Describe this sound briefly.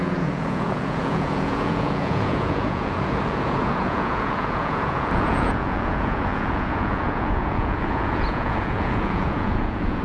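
Steady street traffic noise with cars driving past.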